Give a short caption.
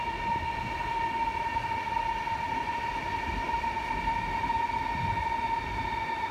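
CRH 'Harmony' high-speed electric train pulling out of the station, its traction motors whining over the rumble of the wheels.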